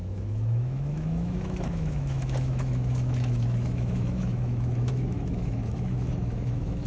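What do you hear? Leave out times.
A 4WD's engine wading through a deep river crossing.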